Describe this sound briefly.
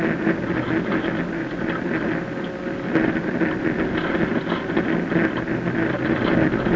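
Citroën C2 VTS rally car's 1.6-litre four-cylinder petrol engine running hard, heard from inside the stripped cabin. Tyre and gravel noise from the loose road surface runs under it, with many short rattles and hits.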